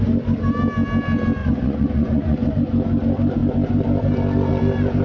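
Off-road vehicle engine running at a steady speed with a rapid, even pulse, and a brief high tone about a second in.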